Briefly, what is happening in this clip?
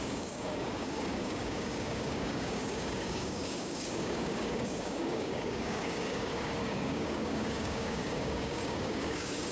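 Auto rack freight cars rolling past close by: a loud, steady rumble of steel wheels on rail.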